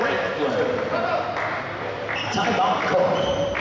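Basketball game sound in a gym: indistinct shouting and chatter from players and spectators, with short high sneaker squeaks on the hardwood court and a ball bouncing.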